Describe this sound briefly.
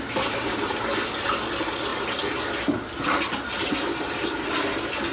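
Steady sound of water in a kitchen, with a few sharp knocks.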